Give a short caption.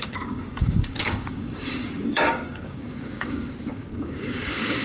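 Small metal clicks and rattles as an engine's carburetor and its linkage rods are worked loose by hand and with pliers.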